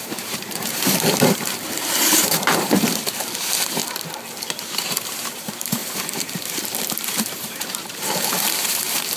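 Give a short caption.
Plastic sleeves and paper wrapping crinkling and rustling as hydrangea bunches are handled and packed into a cardboard box. Scattered small clicks.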